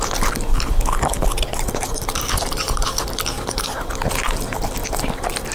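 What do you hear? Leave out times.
A corgi chewing and crunching its food, with irregular bites and crunches and a few brief pauses.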